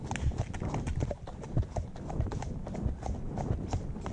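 A horse trotting, heard from the saddle: a steady, even rhythm of hoofbeats over a low rumble of movement noise.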